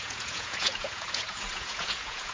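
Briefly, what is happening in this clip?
Shallow stream running over stones, a steady babbling rush of water, with scattered sharp clicks and taps throughout.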